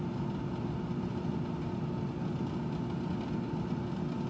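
Countertop air fryer running: its fan and motor give a steady, even hum with a whir of moving air.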